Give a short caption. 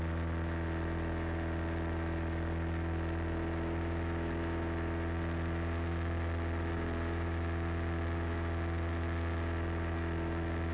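Light aircraft's piston engine and propeller droning steadily in level cruise, heard loud inside the cockpit at an unchanging pitch.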